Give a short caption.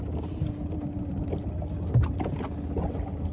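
Small boat rocking at sea, with water lapping on the hull and scattered knocks of handling aboard.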